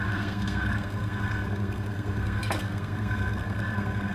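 A steady low machine hum with a few even tones, like a kitchen's ventilation or refrigeration running, and one light click about two and a half seconds in.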